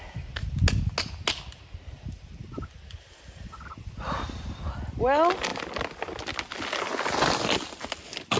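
Hands digging and rustling through loose garden soil and footsteps on the dirt bed, with three sharp clicks about half a second in and a short rising voice sound about halfway through.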